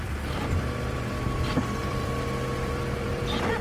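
Air suspension compressor on a BMW E46 running with a steady whine as the car airs up to ride height, over the low hum of the idling engine.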